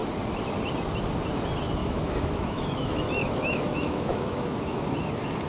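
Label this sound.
outdoor ambience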